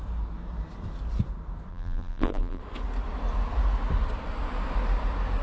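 Car idling with a steady low rumble, and a couple of short knocks, the clearest about two seconds in.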